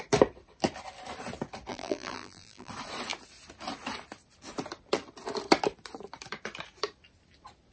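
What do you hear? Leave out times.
Foil seal on a plastic powder jar being picked at and torn off: scratchy crinkling and tearing of thin foil, with sharp clicks and taps of fingers and lid on the jar.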